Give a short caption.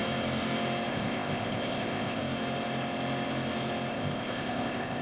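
Chevrolet Camaro doing a burnout: the engine is held at high revs with the rear tyres spinning and squealing on the pavement. The pitch stays steady, with a regular pulsing underneath.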